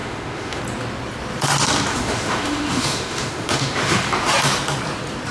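A plastic laundry basket knocking against and scraping across a tiled floor as two young macaques shove and drag it, with a sharp knock about one and a half seconds in followed by several clattering scrapes.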